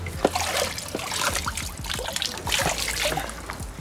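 Pond water splashing and trickling as a submersible pond pump in a plastic mesh filter box is moved in the water and lifted out, water running off it in irregular splashes and drips.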